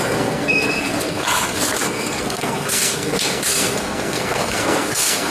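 Assembly-floor noise in a power bank factory: a steady machine hum with several short hisses scattered through it.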